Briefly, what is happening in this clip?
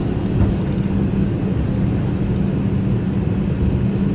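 New York City subway train heard from inside the car on the elevated line.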